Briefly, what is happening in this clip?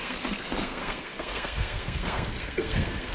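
Giant Reign 29 mountain bike rolling down a dirt singletrack: tyre noise on the trail with a steady patter of small clicks and rattles from the bike, and wind buffeting the camera microphone.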